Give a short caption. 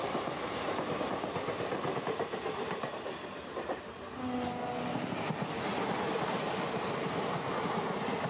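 Passenger train hauled by an EMD WDP-4 diesel locomotive, heard from on board: the steady rumble and clatter of the wheels on the track.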